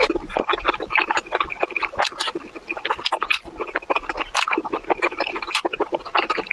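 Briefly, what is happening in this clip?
Close-miked wet chewing, smacking and slurping of enoki mushrooms in spicy sauce, a dense run of sharp mouth clicks and smacks.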